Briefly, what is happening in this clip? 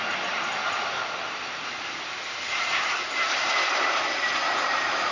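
Boeing 757 jet engines running at taxi power as the airliner turns and lines up on the runway.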